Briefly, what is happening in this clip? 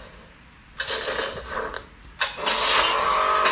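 Soundtrack of a video file played back on an Android car head unit: a busy mix of vehicle noise and voice.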